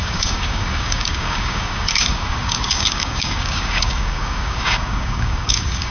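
Scattered crinkles and clicks of a tent's fabric and parts being handled during pitching. Under them runs a steady low rumble of wind on the microphone.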